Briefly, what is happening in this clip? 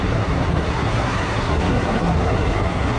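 Churning whitewater of a big river rapid, heard from a raft riding through it: a loud, steady rush of water.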